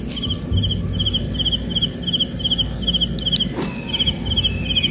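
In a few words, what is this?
cricket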